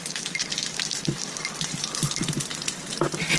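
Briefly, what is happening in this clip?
Water falling from a crack in a cave ceiling and splashing onto rock below, a steady crackling patter of drops, with a few dull knocks.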